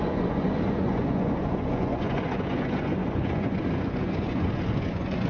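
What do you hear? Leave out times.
Automatic car wash working over the car, heard from inside the closed cabin: a steady, loud rushing of water spray and equipment on the body and windows.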